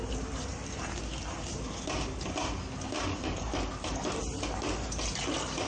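Wooden spatula stirring a thin, milky dal halwa in an aluminium kadai, scraping and knocking against the pan's metal sides. The knocks grow more frequent from about two seconds in.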